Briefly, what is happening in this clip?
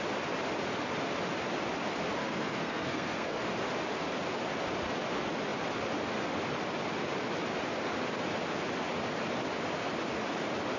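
Steady rushing of running water, an even noise that does not change.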